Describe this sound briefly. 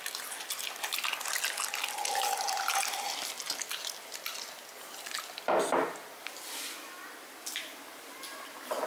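A dog chewing and smacking on small pieces of food taken from a hand: a steady run of small wet clicks.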